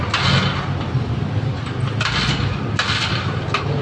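Small four-stroke engine of a brand-new backpack power sprayer running at a steady idle, with several short hissing bursts over it.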